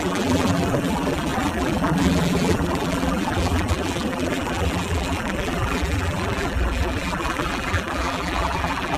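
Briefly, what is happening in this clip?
MV-22 Osprey tiltrotor's proprotors and engines running loud and steady as it hovers and flies overhead.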